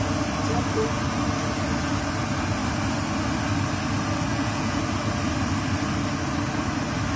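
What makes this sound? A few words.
wok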